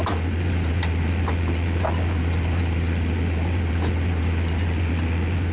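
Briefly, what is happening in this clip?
A truck's engine running with a steady low drone while driving, with scattered light clinks and rattles of loose metal over the bumps.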